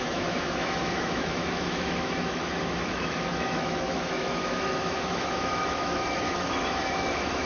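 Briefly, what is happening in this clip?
Steady mechanical hum of a powered-up Okuma Multus U3000 CNC mill/turn center and its auxiliary units, with several constant tones held unchanged throughout.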